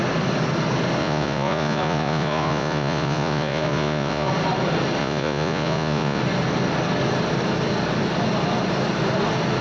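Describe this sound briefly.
Steady, loud machinery noise of a running sawdust-fired biomass steam boiler plant, its fans and combustion equipment working continuously without pause.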